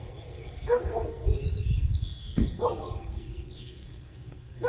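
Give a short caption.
Birds chirping on and off, with a dog making a few short sounds, over a low steady hum.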